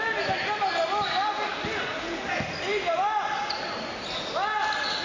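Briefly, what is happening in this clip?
Basketball being played in an echoing hall: sneakers squeak on the court again and again in short, arching chirps, with the ball bouncing and voices calling out.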